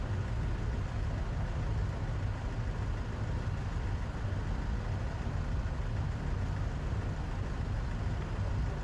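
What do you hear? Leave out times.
Car driving slowly through city traffic on rain-wet streets: a steady low road-and-engine rumble under an even hiss of rain and wet tyres.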